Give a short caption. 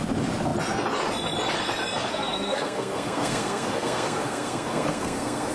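Runaway Mine Train roller coaster cars rolling on the steel track: a loud, steady rumble of wheels on rail.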